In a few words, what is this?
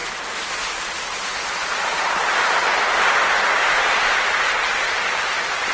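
sea waves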